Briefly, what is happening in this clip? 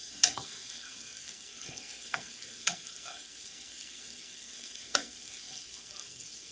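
Shrimp and sliced cucumbers sizzling in a frying pan, with a spoon knocking and scraping against the pan now and then as they are stirred.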